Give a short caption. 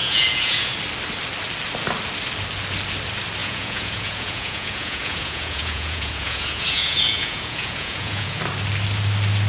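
Steady rain falling.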